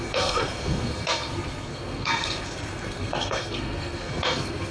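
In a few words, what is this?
spatula stirring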